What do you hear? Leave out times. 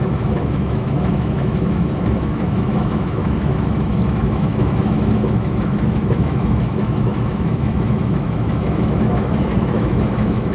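SLM Re 420 electric locomotive and its train running steadily along the track, heard from the driver's cab: a constant low rumble of wheels on rails, with a faint steady high whine.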